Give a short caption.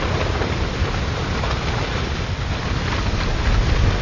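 Basaltic lava river flowing, a steady rushing noise with a few faint crackles, under a low rumble of wind on the microphone.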